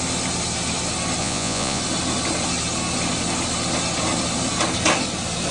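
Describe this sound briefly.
Bobcat skid steer's diesel engine running steadily at a constant speed.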